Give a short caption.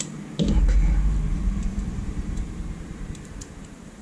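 Small clicks and crinkles of hands working at the taped, wired end of a thin CCFL backlight lamp.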